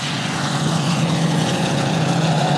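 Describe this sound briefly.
Three Moki five-cylinder four-stroke radial engines of a giant RC Junkers Ju 52 model, with their propellers, running together on takeoff.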